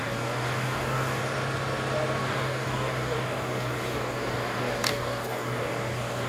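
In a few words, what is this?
crane engine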